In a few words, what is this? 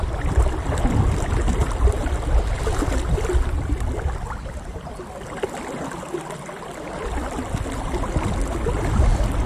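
river water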